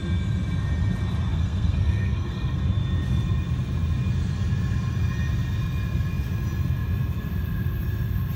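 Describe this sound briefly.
Loaded freight cars rolling around a tight curve. A steady low rumble from the wheels runs under thin, high-pitched wheel flange squeals that come and go.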